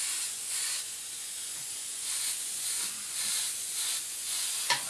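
Iwata Eclipse CS airbrush spraying paint at about 25 to 30 psi, hissing in short, uneven bursts. A sharp click comes near the end.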